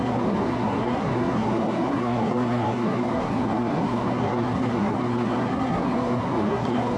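Steady room background: a low, even hum with a faint hiss, unchanging throughout, with no distinct events.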